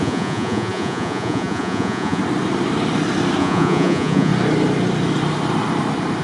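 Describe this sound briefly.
A steady, low motor-vehicle engine rumble that goes on without a break, with no distinct strokes or calls.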